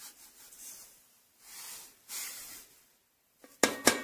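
Granulated sugar pouring from a carton onto chopped pumpkin in a steel pot: a soft, uneven hiss of falling grains. Near the end comes a quick run of sharp metallic clanks, louder than the pouring.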